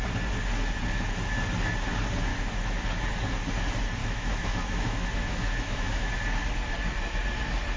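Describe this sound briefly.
Steady, loud rumble of a passenger train running at speed, heard from inside its onboard toilet cubicle.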